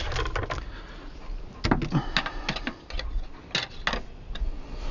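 Irregular light clicks, taps and short rattling scrapes from hard objects being handled.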